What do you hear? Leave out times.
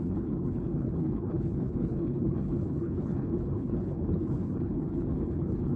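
Steady low cabin noise of a Boeing 737-800 in flight, with its CFM56-7B engines and the airflow heard from a window seat.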